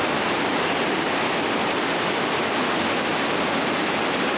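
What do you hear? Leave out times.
The Niagara River's Class 6 whitewater rapids rushing loudly and steadily, a dense, unbroken hiss of breaking waves that never lets up.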